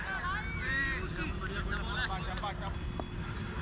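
Players' shouts and calls on an outdoor cricket field, picked up by a helmet-mounted camera microphone over low wind rumble and a steady hum. A loud falling shout trails off at the start, and a single sharp knock comes about three seconds in.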